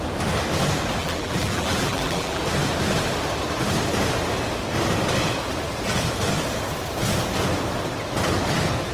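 Freight train's cars rolling past close by: a steady rumble and rattle, with the wheels clacking over the rail joints in repeated beats.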